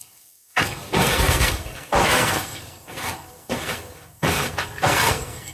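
A series of about eight sudden knocks or scrapes at uneven intervals, each trailing off quickly.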